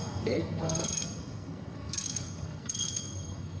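Ratchet wrench clicking in short bursts, about four of them, with a high metallic ring, as the bolts on a Y-strainer's cover flange are tightened down during reassembly.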